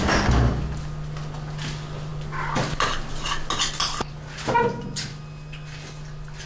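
Cutlery clinking and scraping on a plate during a meal, in irregular light clicks, with a louder knock about half a second in and a steady low hum underneath.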